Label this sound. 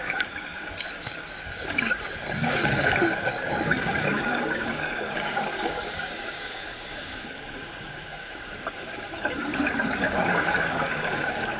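scuba bubbles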